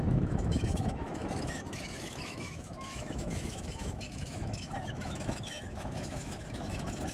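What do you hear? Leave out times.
Crawler bulldozer's diesel engine running while its steel tracks clank and grind over loose rubble stone, with many short crunching knocks.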